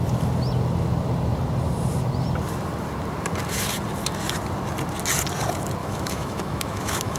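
Fishing tackle handled at the reel, giving irregular soft rustles and clicks from about three seconds in. Before that a low steady hum fades out.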